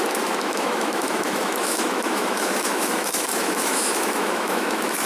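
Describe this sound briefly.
Plastic courier mailer bag crinkling and rustling in the hands as it is handled and opened, with many short crackles.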